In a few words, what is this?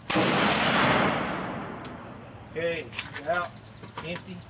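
rifle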